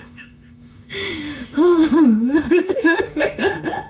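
A woman laughing, starting about a second in after a brief lull and running in short, pitch-bending pulses until near the end.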